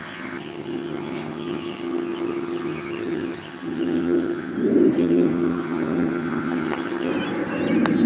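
Outdoor ambience: small birds chirping over a steady low noise that swells a little about halfway through.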